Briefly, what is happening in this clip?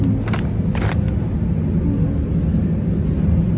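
Steady low rumble of supermarket background noise.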